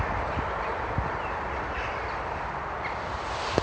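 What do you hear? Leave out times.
A dog's rubber squeaky toy squeaking as a boxer chews on it: one faint squeak.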